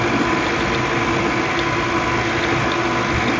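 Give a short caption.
KitchenAid stand mixer running steadily on low speed, its motor humming as the beater mixes thick cream cheese batter.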